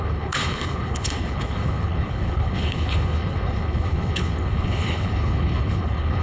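Plastic friction hinges of a print-in-place 3D-printed folding yardstick clicking as the segments are handled and folded: a few sharp, separate clicks, the loudest about half a second in, then a brief scraping rustle near the end, over a low steady hum.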